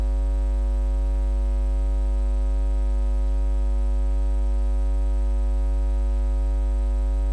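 Steady low electrical mains hum with a faint hiss and no other sound, typical of electrical interference picked up by the recording or transfer equipment.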